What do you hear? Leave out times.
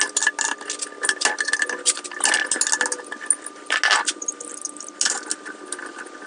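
Hand tools clicking and scraping on steel.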